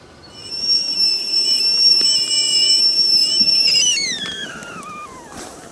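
Whistling kettle at the boil: a loud, steady high whistle that, about four seconds in, slides down in pitch and dies away.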